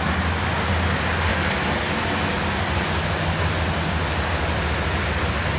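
Steady low hum and rumbling background noise, with faint high ticks now and then.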